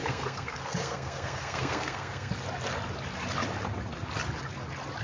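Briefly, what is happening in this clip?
Small sea waves lapping and splashing at the shore, over a steady low motor hum.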